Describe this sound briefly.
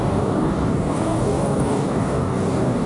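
Road traffic: a steady rush of engine and tyre noise.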